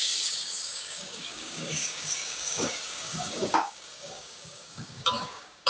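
Beef with pickled greens and shiitake mushrooms sizzling loudly in a hot wok over a gas flame while a metal spatula stirs and tosses it. The sizzle is loudest in the first second and then eases, and the spatula knocks and scrapes against the wok several times in the second half, some knocks ringing briefly.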